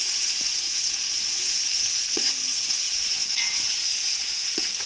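Sliced onions sizzling in hot oil in a large aluminium pot as they are fried for biryani. They are stirred with a metal slotted ladle that clicks against the pot three or four times.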